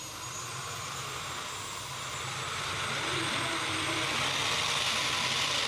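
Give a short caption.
Jet-turbine engine of a pulling tractor running at full power under load.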